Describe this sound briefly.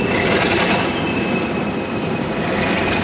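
ALCo RS32 diesel locomotive running as it moves slowly with a covered hopper.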